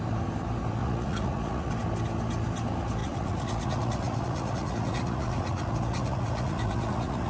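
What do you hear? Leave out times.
A steady low machine hum at an even level.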